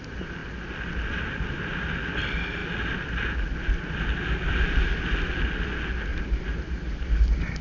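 Skis hissing steadily through deep powder snow, with wind buffeting the microphone as a low rumble that grows stronger near the end.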